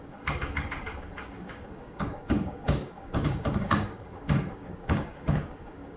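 A run of about a dozen sharp, irregular clicks and taps over about five seconds.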